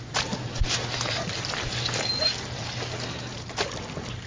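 Light splashing and trickling of water, with a few sharp clicks and knocks.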